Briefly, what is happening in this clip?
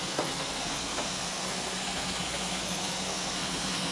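Steady hiss and low hum inside a passenger railway carriage, from the train's machinery running.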